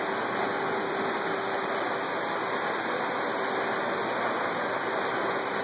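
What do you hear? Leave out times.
Steady din of a sawmill head rig's machinery running, with a constant hum under it and a few brief clatters of the carriage and log handling.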